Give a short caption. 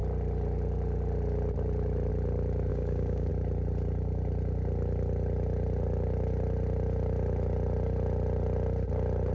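2007 BMW 335i's N54 twin-turbo straight-six idling, heard at the exhaust tip.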